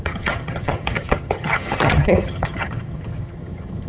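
A deck of tarot cards being shuffled by hand, the cards slapping together in a quick, irregular run of sharp ticks.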